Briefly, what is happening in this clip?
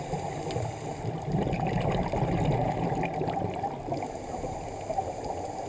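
Scuba regulator breathing heard underwater: a short hiss of each inhalation.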